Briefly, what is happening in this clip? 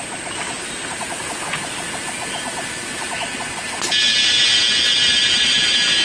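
Forest wildlife calls: two quick trains of short, evenly repeated pitched pulses, a few sharp knocks.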